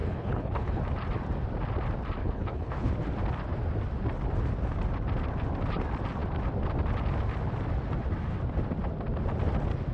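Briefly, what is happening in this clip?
Wind blowing hard across the microphone: a steady, deep rushing noise.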